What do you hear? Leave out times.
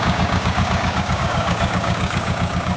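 Tractor engine running steadily close by, with an even firing beat.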